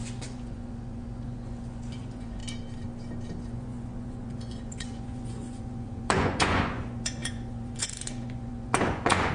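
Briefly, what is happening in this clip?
Ratchet clicks and sharp metallic knocks from a torque wrench as the bolts of a snowplow pump's four-way valve block are tightened to spec.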